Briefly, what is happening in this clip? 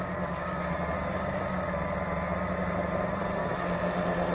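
Blade 350QX quadcopter's four brushless motors and propellers buzzing steadily in flight, heard from the camera on board. The pitch rises briefly.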